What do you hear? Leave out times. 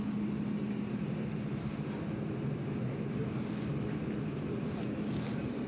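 JCB backhoe loader's diesel engine running steadily at idle, a continuous even hum.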